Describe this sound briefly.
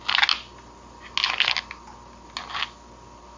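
Hard plastic parts of a Jonsered GT21L string trimmer's housing clicking and knocking as they are handled and taken apart on a workbench.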